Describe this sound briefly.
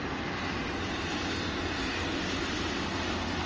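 Jet engines of an AirAsia Airbus A320 on its landing rollout.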